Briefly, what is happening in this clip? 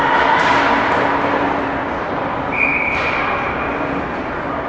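Ice rink ambience during a hockey game.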